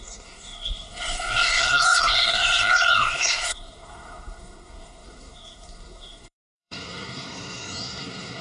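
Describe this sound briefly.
Indian peafowl (peacock) calling.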